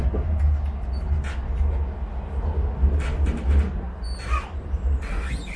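Sheffield Supertram tram running along the track, heard from inside the passenger saloon: a steady low rumble with occasional light clicks and rattles.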